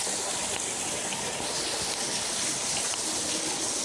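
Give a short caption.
Steady rushing hiss of a steam leak filling the room, with scattered faint ticks.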